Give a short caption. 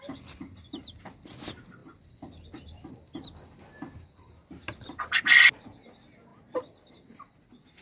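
Newly hatched chicks peeping in short high chirps around a broody hen, who clucks now and then, with soft ticking from chicks pecking at the feed dish.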